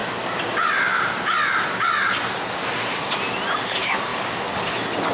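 A crow cawing three times in quick succession, harsh calls well under a second apart.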